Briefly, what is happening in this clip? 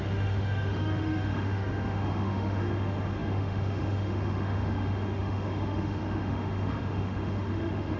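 Shinkansen train at a platform during the uncoupling of its two sets.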